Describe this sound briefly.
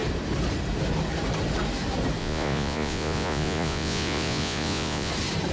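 Freight cars of a passing mixed freight train rolling by close up.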